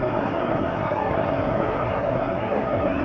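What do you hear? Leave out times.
Volvo semi-truck's diesel engine running steadily at low speed while the truck reverses, heard from inside the cab.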